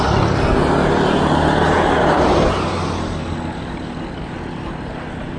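A motor vehicle's engine and road noise. It is loudest about two seconds in, drops off suddenly, then goes on quieter.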